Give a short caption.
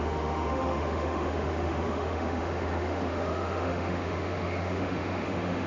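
Fighter jet engines starting up: a turbine whine rises steadily in pitch over a low rumble.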